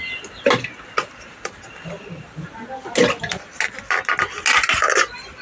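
Raw whole potatoes dropped by hand into a pressure cooker, a series of knocks: a few single ones, then quicker clusters from about two and a half seconds in.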